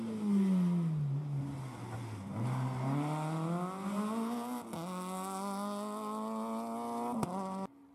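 Citroën Saxo rally car's engine crossing a muddy ploughed field: the revs fall for about two and a half seconds, then climb hard, drop quickly about four and a half seconds in as it shifts up, and climb again. Near the end a sudden cut leaves a fainter, steady engine note.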